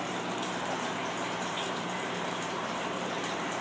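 Steady, even background hiss with a faint low hum and no distinct events: room tone.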